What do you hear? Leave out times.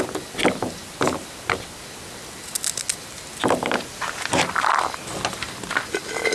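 Hands packing small hot peppers and peeled garlic cloves into an empty glass jar: irregular light taps, clicks and clinks against the glass.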